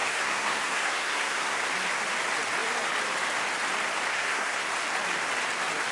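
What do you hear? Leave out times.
Concert audience applauding, a dense, even clapping at a steady level.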